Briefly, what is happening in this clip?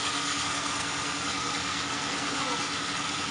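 An engine-driven band sawmill runs steadily with a continuous mechanical drone while cutting logs.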